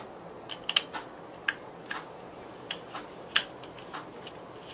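Screw on a plastic GoPro mount being tightened by hand: a series of small, irregular clicks and ticks, the loudest about three and a half seconds in.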